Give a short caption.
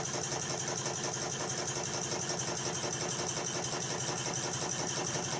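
American Model Quarter Horse model steam engine running at a steady speed, with a fast, even chuffing beat and a constant hiss. It is belt-driving a cast-iron bench grinder's stone wheel.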